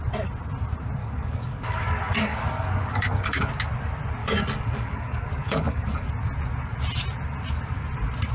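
Several sharp, separate clicks and knocks, the loudest a little before six seconds in, over a faint low rumble.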